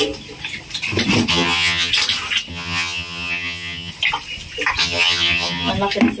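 Domestic sows eating feed: irregular chewing and smacking with occasional low grunts.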